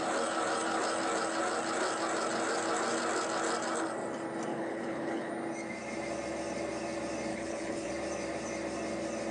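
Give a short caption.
Bridgeport milling machine running.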